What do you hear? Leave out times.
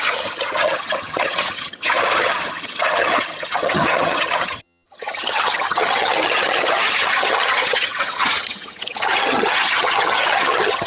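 Hands splashing and sloshing through shallow muddy water, groping in the mud, in uneven rushes.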